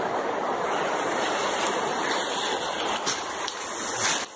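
Steady rushing background noise through the forest, with a few short rustles or snaps near the end as the camera is carried through brush.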